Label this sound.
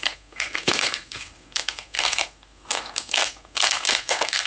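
packaging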